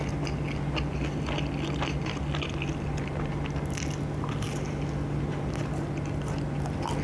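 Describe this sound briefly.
Close-up chewing and biting of tandoori chicken pizza with a charcoal-dough crust: scattered small crunches and wet mouth clicks over a steady low hum.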